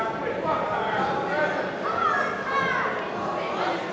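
Ringside voices shouting and calling out high-pitched encouragement to the boxers, several at once, loudest about two seconds in.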